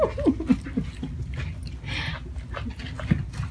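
Mini piglets grunting: a quick run of about six short grunts in the first second, each falling in pitch, followed by a noisy sniff about two seconds in and a small knock just after three seconds.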